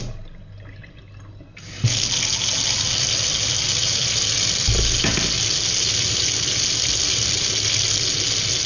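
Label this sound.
faucet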